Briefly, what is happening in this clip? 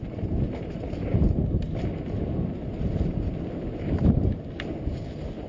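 Mountain bike descending a bumpy dirt trail at speed: wind buffeting the microphone and tyre rumble rise and fall with the ride, over the rattle of the bike on the bumps.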